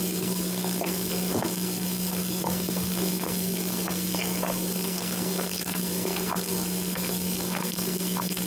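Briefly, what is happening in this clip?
Close-miked chewing and biting of whole wheat toast with peanut butter: scattered soft crunches and mouth clicks. A steady low hum sits underneath.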